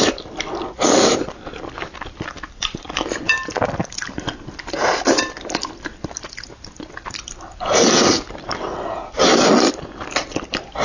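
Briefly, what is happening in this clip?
Close-miked eating of wide flat noodles in sauce.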